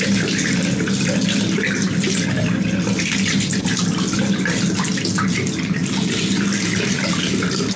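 Water tap running steadily into a bathroom sink, with light splashing as water is scooped onto the face to rinse between razor passes.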